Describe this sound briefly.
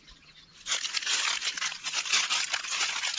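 Dry fallen leaf litter crunching and crackling under a person's footsteps and a swept metal detector coil.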